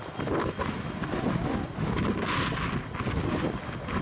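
Steam locomotive working with irregular low exhaust beats, mixed with wind buffeting the microphone in a snowstorm.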